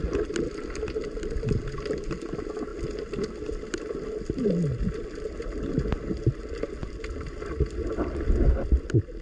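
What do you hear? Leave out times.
Muffled underwater water noise picked up by a submerged camera.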